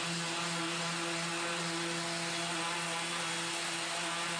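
Mirka random orbital sander running at a steady speed while sanding a Perspex (acrylic) sheet with 1000-grit paper, the last sanding grit before buffing. A constant hum with a hiss over it.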